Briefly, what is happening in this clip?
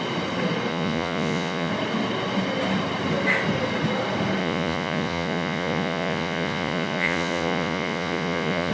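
Container wagons of an intermodal freight train rolling past, a steady rumble of wheels on rail.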